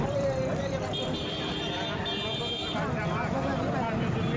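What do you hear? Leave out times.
Several people talking over street traffic.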